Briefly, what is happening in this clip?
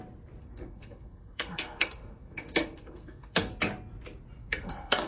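Click-type torque wrench tightening handlebar clamp bolts, set to 15 pounds: a dozen or so sharp clicks at uneven intervals as the wrench is pulled and breaks over at its set torque.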